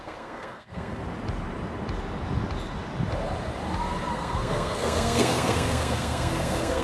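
Homemade electric kick scooter with a brushless motor and chain drive riding past on a gravel lane. From about three seconds in its motor whine wavers up and then falls in pitch as it goes by, over a steady low outdoor background noise.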